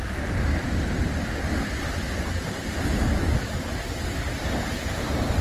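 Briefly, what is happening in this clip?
Heavy surf breaking and washing ashore in a steady rush, with wind buffeting the microphone in a low rumble.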